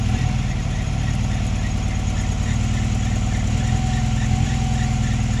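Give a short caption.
Dodge Ram pickup's engine idling steadily with the hood open, with a faint steady whine and a light, rapid, even ticking over it.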